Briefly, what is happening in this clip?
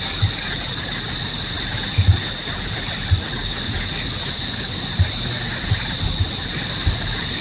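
Crickets trilling steadily at a high pitch, with a rhythmic pulsing over the steady trill.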